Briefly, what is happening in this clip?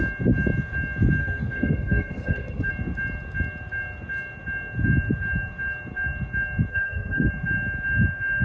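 Long freight train's wheels clattering over the rail joints in irregular knocks that slowly fade as the train moves away. A steady high-pitched whine from the wheels on the rails runs beneath it.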